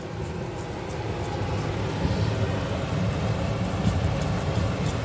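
Thick tamarind, ginger and jaggery mixture simmering in an iron kadai while being stirred with a wooden spoon: a low, uneven bubbling that grows louder about two seconds in. It is thickening as it cooks down.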